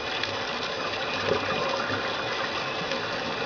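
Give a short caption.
Scuba diver's regulator underwater: bursts of exhaled bubbles, five in all at irregular spacing, over a steady crackling hiss.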